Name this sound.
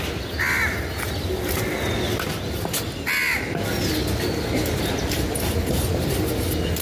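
knife chopping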